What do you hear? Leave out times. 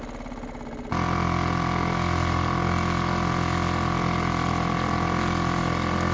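A small motor running at a steady hum.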